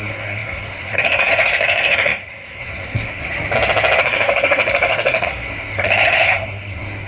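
Three trilling animal calls over a low steady hum: two long ones of one to two seconds each, then a short one about six seconds in.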